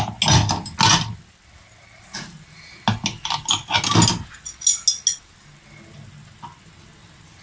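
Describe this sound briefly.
Irregular clatter, clicks and knocks from handling a plastic bottle and old steel auger bits in a stainless-steel sink, coming in short bursts with pauses between them.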